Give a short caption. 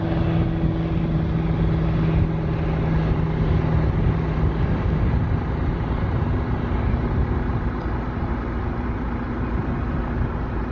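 Piston engine of a light single-engine tow plane running at full power as it takes off towing a glider.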